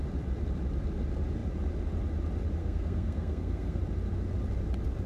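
Steady low rumble of a truck driving, its engine and tyre noise heard from inside the cab.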